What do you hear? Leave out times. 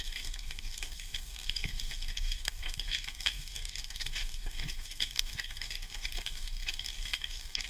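Underwater reef ambience: a steady, dense crackle of tiny irregular clicks, typical of snapping shrimp, over a low constant rumble.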